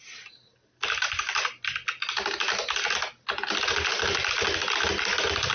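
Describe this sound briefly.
Typing on a keyboard close to the microphone. A few scattered key clicks come first.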